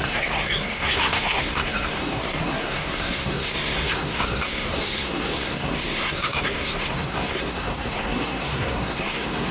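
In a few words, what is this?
bulbul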